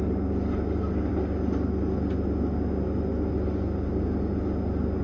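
Steady room noise in a pause between sentences: a low, even hum with faint hiss, and two faint ticks about two seconds in.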